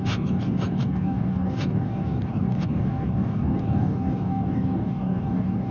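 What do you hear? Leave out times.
Airbus A350-900 cabin noise during the climb after takeoff: a steady low drone from the Rolls-Royce Trent XWB engines and the airflow.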